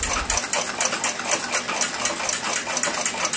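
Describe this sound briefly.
Freshly cleaned and oiled 1890s German pendulum wall clock ticking steadily, its Graham escapement beating at an even rhythm.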